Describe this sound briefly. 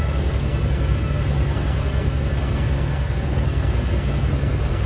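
Helicopter in flight heard from inside the cabin: a loud, steady low drone of rotor and engine, with a thin high whine that comes and goes.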